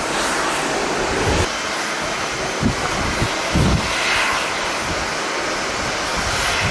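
Jet airliner engines running with a steady rushing noise, while strong wind gusts buffet the microphone with short low thumps several times in the middle and near the end.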